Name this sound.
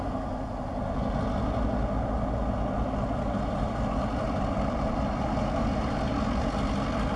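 diesel locomotive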